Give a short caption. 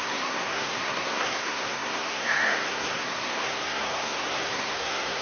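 Steady rain falling on palm fronds and foliage: a continuous, even hiss of many drops.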